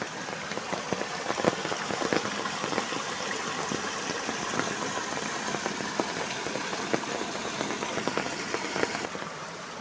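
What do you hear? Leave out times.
Monsoon rain falling on standing floodwater and wet ground, a steady hiss dotted with the ticks of single drops.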